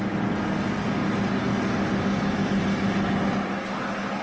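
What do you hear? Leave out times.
Two Stock Eliminator drag cars, a Camaro and a Chevelle, hold their engines at a steady high rev on the starting line.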